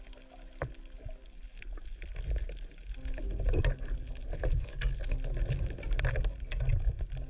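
Water sloshing and rumbling around an underwater camera, with scattered sharp clicks and knocks.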